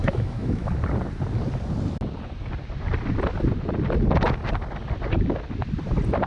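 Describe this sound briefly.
Wind buffeting the microphone: a loud, low rumble that rises and falls in gusts.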